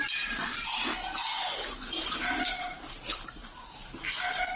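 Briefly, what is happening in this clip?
Crisp pani puri shells being crunched and eaten, with spoons clicking and clinking against steel plates.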